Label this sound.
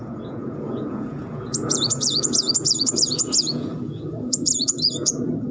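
sunbird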